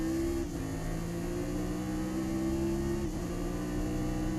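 Chevrolet Nova race car's engine pulling under full acceleration, heard from inside the cockpit. Its tone climbs steadily, with brief breaks about half a second in and again after three seconds.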